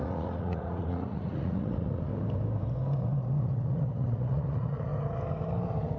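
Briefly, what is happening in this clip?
Engines of several autocross racing buggies running hard at racing revs, the pitch rising and falling as they accelerate and pass.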